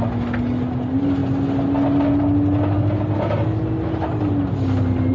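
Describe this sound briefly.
Double-decker bus engine running.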